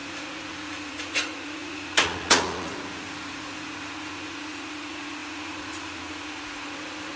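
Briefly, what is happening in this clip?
Ceramic wall tiles being slid and pressed by hand into combed tile adhesive.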